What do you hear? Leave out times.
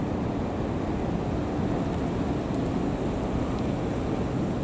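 Low rumble of police patrol cars driving slowly past, mixed with wind buffeting the microphone.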